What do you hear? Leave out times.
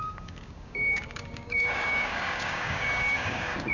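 Repeated steady beeps of a vehicle's reversing alarm, sounding in short runs, over a low engine rumble.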